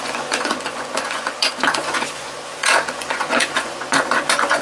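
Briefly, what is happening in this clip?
Thin 3 mm laser-cut wooden box panels clicking and tapping as they are handled and pressed together by hand: irregular light knocks.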